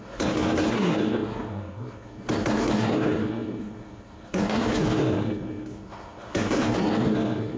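Boxing gloves striking a heavy punching bag in quick bursts of several punches, five bursts about two seconds apart, each trailing off over a second or so. It is a speed drill: a fast series of punches, then a pause of a second or two.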